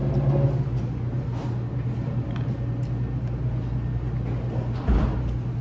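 Steady low hum of restaurant room noise with faint clatter, and a single sharp thump a little after four and a half seconds in.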